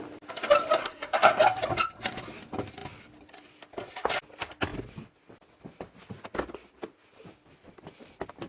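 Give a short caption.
Scattered knocks, taps and clicks from handling a plastic dehumidifier water tank, with footsteps between them.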